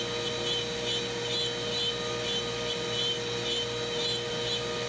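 CNC router spindle running steadily as its bit cuts a thin wooden sheet, with dust extraction drawing through the hose at the spindle head; a higher warbling note pulses about twice a second over the steady tones.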